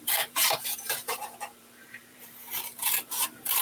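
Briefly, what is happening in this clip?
Small craft scissors snipping through black cardstock in three bursts of short, quiet cuts. The cuts trim out a score line on either side of the fold.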